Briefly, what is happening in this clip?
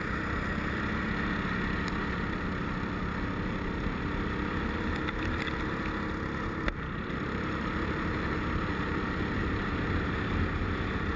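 Ice kart engine running at speed, heard from on board, its pitch rising and falling as the kart speeds up and slows through the corners.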